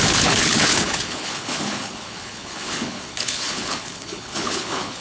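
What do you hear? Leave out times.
Masking paper and tape being torn off a vehicle and crumpled up.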